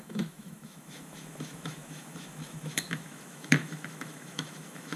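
Small screwdriver driving 3x10 mm screws through a carbon-fibre drone frame's top plate into its standoffs: faint scratching and scattered small clicks, with a sharper click about two-thirds through.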